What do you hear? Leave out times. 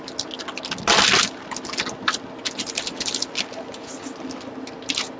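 Plastic packaging bags crinkling and rustling as they are handled: a string of short crackles.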